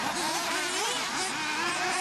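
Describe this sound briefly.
Several radio-controlled off-road racing buggies running round a dirt track, their small high-revving engines overlapping and rising and falling in pitch as they accelerate and ease off.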